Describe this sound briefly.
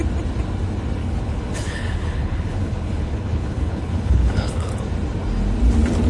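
Low engine and road rumble heard inside a moving vehicle's cabin.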